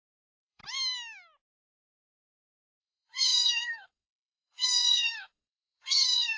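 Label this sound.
cat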